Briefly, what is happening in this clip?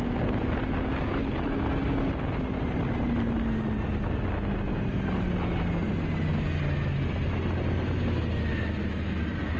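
2009 Yamaha Vector snowmobile's four-stroke three-cylinder engine running under way.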